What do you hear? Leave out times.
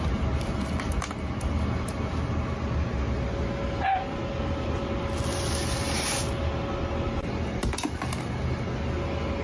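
Raw Japanese brown rice being scooped with a plastic measuring cup and poured into the metal mesh basket of a rice-milling machine.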